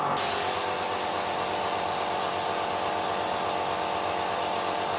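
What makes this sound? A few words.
airbrush compressor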